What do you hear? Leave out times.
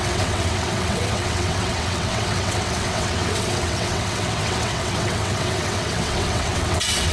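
A wok of vegetables in sauce simmering with a steady sizzle.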